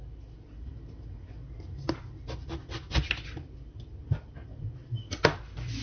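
Kitchen knife cutting an eggplant on a bamboo cutting board: several sharp knocks of the blade and handling against the board, the loudest about five and a half seconds in.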